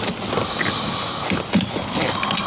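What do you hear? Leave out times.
Scattered clicks, taps and light rattling of plastic car interior trim parts being handled and fitted.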